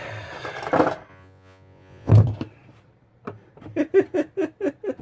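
Plastic monitor base being forced apart: about a second of scraping, creaking plastic, then one loud knock about two seconds in. Near the end comes a quick run of about eight lighter claw-hammer knocks on the plastic casing, roughly four a second.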